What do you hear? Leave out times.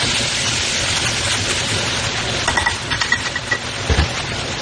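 Pork and vegetables sizzling in a hot stone-coated wok.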